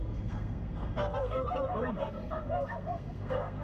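Dogs barking and yipping, a run of quick short calls from about a second in to near the end, over the steady low hum of a jeep's engine.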